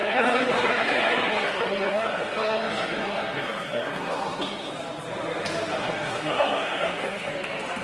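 Many young people talking at once in a large, echoing sports hall, with a few sharp knocks of a ball or feet on the floor.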